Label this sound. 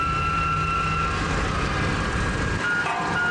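construction machinery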